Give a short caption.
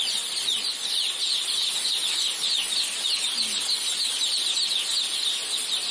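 A large flock of young joper chicks peeping all at once in a brooder: a dense, continuous chorus of short, high, falling chirps.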